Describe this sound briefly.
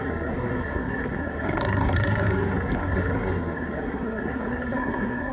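ATV engine running as the quad rides along a snowy trail.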